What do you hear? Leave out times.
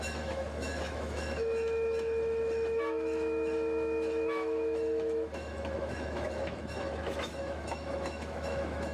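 Diesel locomotive engine running steadily as the locomotive moves, heard up close from its front platform.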